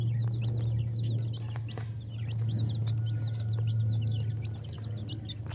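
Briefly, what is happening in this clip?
Baby chicks peeping with chickens clucking, many short clicks among them, over a steady low hum.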